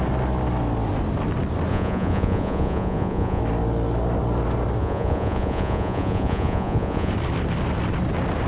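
UTV engine running hard at speed, its note rising and falling with the throttle, under wind buffeting the microphone.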